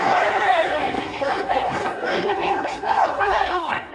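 Several raised voices shouting over one another: calls from the corners and crowd during a kickboxing bout.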